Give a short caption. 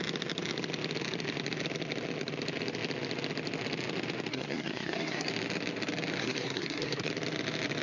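Junior dragster's single-cylinder engine idling steadily at the starting line.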